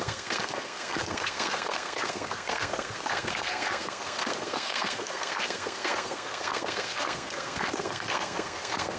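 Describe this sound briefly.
Footsteps of a person walking at a steady pace on a dry, sandy dirt track, each step a short crunch on the grit.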